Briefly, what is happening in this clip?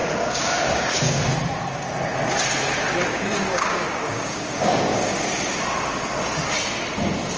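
Youth ice hockey play in an indoor ice rink: skates scraping the ice and sticks and puck knocking and thumping, with indistinct voices of players and spectators echoing in the hall.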